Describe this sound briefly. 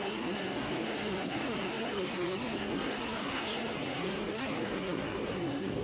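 Honda CBR1000RR Fireblade's inline-four engine pulling hard.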